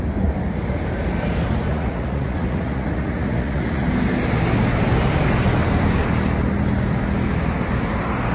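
Steady motor-vehicle and road-traffic noise with a low engine hum, swelling slightly around the middle.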